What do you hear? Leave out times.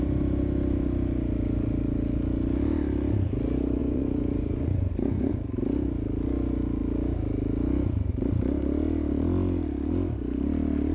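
Suzuki DR 400 dual-sport motorcycle's single-cylinder engine running under way, its revs rising and falling continually as the throttle is worked.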